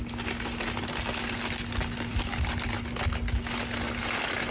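A cardboard shipping box being handled and turned over: irregular taps, knocks and scrapes with paper crinkling, and a longer rustle near the end.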